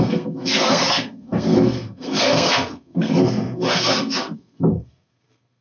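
A wooden-bodied jointer plane cutting heavy shavings off a wooden workbench top in about six quick strokes, taking off a lot of material fast. A short last stroke comes near five seconds, then the planing stops.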